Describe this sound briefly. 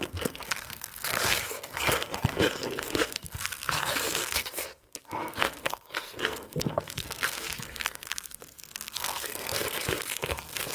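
Close-up ASMR eating sounds of crisp sauced fried chicken being bitten and chewed, the coating crunching and crackling.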